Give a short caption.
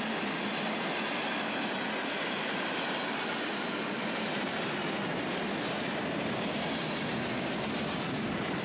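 Norfolk Southern freight train passing close on a curve.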